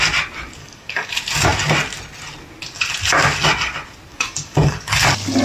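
A knife crunching through the crispy fried crust of a breaded chicken piece on a wooden cutting board. There are several separate crackling cuts, the loudest a little past halfway. A low steady hum comes in near the end.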